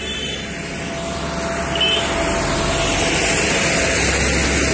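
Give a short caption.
A road vehicle passing close by.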